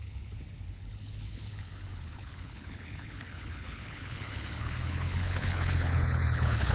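A vehicle passing on a wet, slushy road: the hiss of its tyres and a low rumble swell over several seconds, are loudest near the end, then fall away.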